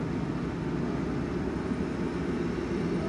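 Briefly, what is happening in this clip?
Diesel engine of earthmoving machinery running steadily, a dense low drone with a steady hum.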